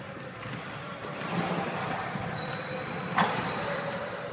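Basketball sneakers squeaking in short bursts on a hardwood court as players run, with one loud thump about three and a half seconds in.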